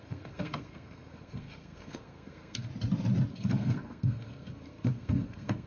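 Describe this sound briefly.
Kni-Co Trekker steel wood stove's door being opened and split firewood loaded onto the hot coals: scattered clicks and knocks.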